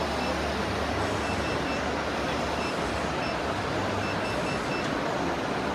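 Automatic screen-printing machine running, a steady mechanical din with a low hum, and faint short high beeps repeating in small groups.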